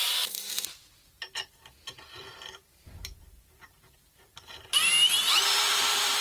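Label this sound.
power tool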